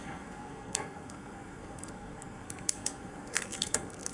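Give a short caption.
Small hand-tool snips and plastic crinkling as the thin plastic wrap and filler string are cut away from a stripped cable end. Scattered short clicks.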